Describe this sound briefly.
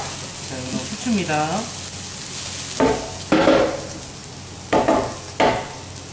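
Vegetables sizzling on a steel teppanyaki griddle.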